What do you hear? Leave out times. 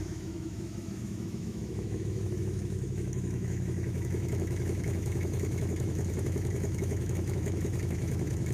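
1969 Chevrolet Corvette's V8 engine running steadily at idle.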